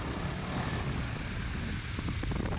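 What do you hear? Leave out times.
Motorcycle riding in traffic: the Suzuki Raider's engine running steadily under wind noise on the camera microphone, with surrounding road traffic.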